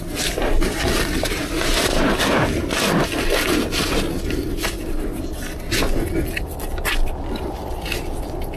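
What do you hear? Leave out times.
Rustling and scraping as a hiking shoe is handled, put on and its laces pulled tight, with a few sharp clicks and bursts of fabric and gear rustle.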